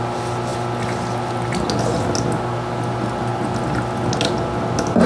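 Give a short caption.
Thin stream of water running from a kitchen faucet into the sink.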